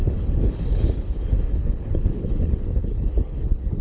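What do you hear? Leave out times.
Wind buffeting the microphone in paraglider flight, steady and loud.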